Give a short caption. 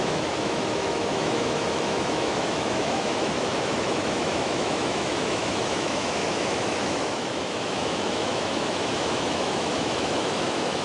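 Waterfall pouring close by: a loud, steady, even rush of falling water.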